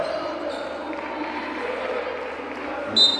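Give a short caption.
A basketball dribbled on a hardwood court during play, repeated bounces echoing in a large sports hall, with voices around the court.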